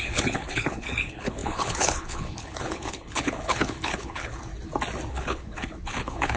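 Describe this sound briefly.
Golden retriever puppy crunching and chewing a raw head of cabbage, with repeated crisp bites and tearing of leaves.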